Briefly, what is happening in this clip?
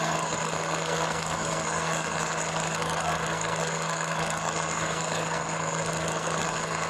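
Swaraj 855 tractor's diesel engine running flat out under heavy pulling load, a loud, unbroken drone, with its rear tyres spinning in the dirt.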